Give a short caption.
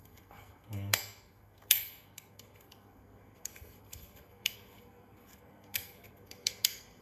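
Irregular sharp clicks and taps of the plastic housing and head frame of a Braun Series 5 electric shaver as it is handled and its parts are pressed and snapped into place during reassembly.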